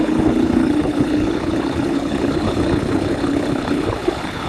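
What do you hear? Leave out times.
ATV engine running while riding, with wind rushing over the microphone. The engine note swells and climbs in pitch several times.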